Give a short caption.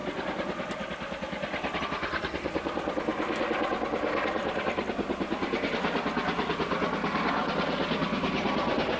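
Kaman K-MAX helicopter approaching.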